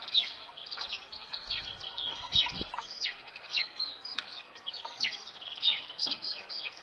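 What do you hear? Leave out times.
Small garden birds singing and chirping: many quick, high notes and trills overlapping.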